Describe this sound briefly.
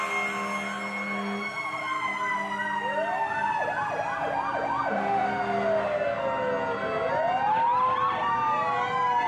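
Several fire-truck sirens sounding at once, overlapping wails and fast yelps rising and falling in pitch. Steady horn blasts start and stop among them.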